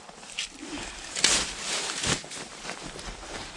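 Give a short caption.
Scattered rustling and light clicks of hands and clothing handling a freshly caught fish on the ice.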